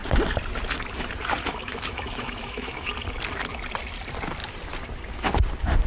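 Hiker's footsteps on a snowy, rocky trail with taps of a trekking pole on the rocks, over a faint steady hiss. There is a sharp tap about a third of a second in, and heavier boot thumps come near the end.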